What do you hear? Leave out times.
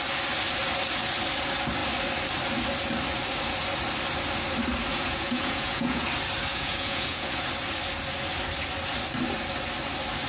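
Bean sprouts and glass noodles sizzling in a frying pan, stirred and turned with a wooden spatula, with frequent light knocks and scrapes of the spatula against the pan.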